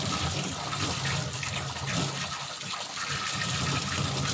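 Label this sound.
water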